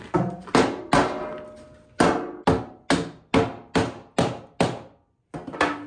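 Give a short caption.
Steel lid being knocked down onto the rim of a sand-filled 55-gallon steel drum, the lid a little warped.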